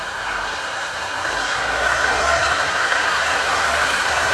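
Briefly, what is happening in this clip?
Small narrow-gauge diesel shunting locomotive's engine running at low speed as it comes closer, getting steadily louder.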